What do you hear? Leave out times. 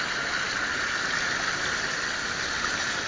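Fast, churning forest creek in spring rushing and gurgling over stones and a small cascade, a steady watery rush.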